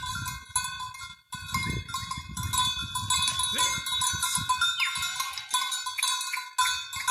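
Goat bells from a passing herd clanking and jingling, many bells ringing at once in an uneven jumble.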